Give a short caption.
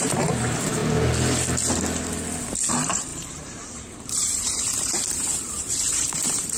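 Water from a garden hose running and trickling into a muddy hole in the soil.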